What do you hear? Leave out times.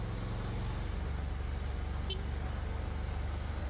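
Honda X-ADV's 745 cc parallel-twin engine running under way, its note stepping up and down several times, over steady wind and tyre noise.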